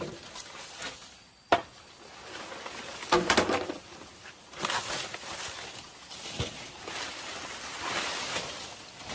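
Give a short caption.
Several separate knocks and thumps.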